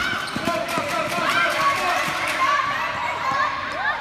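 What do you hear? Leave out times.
A basketball bouncing on a court during a youth game, amid overlapping children's and spectators' voices and shouts.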